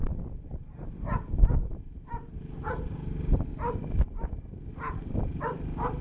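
Dog barking in short, separate yaps, about eight over several seconds, over a steady low hum.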